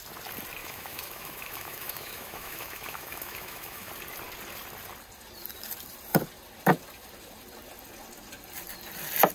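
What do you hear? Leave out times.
Cooking sounds.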